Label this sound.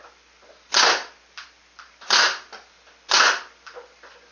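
paintball marker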